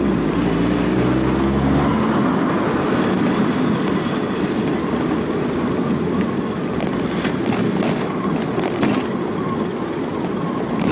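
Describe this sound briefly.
Road traffic noise, a steady wash of passing cars.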